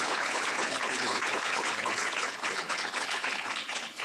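Audience applauding, with the clapping dying away near the end.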